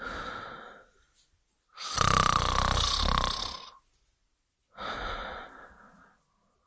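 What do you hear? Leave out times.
A person snoring in a steady sleep rhythm.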